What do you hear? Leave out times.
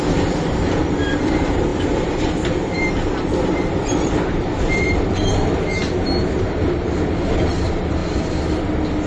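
Hong Kong MTR Island Line M-Train (first-generation Metro-Cammell electric multiple unit) heard from inside the car while running through a tunnel.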